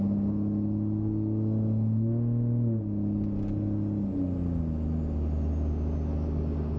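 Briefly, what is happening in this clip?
Ram 2500's 6.7-litre Cummins diesel heard from inside the cab, pulling under light throttle with its pitch slowly climbing.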